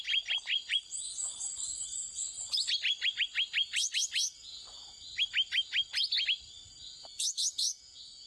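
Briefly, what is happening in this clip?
Javan leafbird singing: repeated quick chattering trills of about ten sharp notes each, with thin high whistles between them, over a steady high tone.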